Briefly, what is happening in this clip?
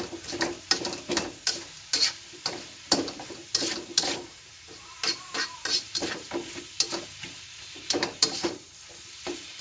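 A plastic slotted spatula scraping and tapping against a nonstick wok as chopped pak choy is stir-fried, over a soft steady sizzle.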